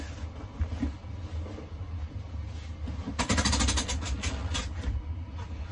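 Blankets and vinyl-covered seat cushions rustling and rubbing as they are handled and moved, with a burst of rustling about three and a half seconds in, over a steady low hum.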